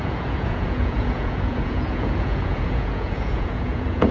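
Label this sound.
urban noise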